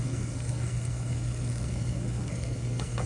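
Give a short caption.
Pork belly and chicken sizzling on a hot Korean barbecue grill plate, a steady hiss over a low hum.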